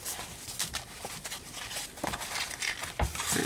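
Soft paper rustling with a few light taps as kraft cardstock journal pages are handled and a postcard is slid into a pocket.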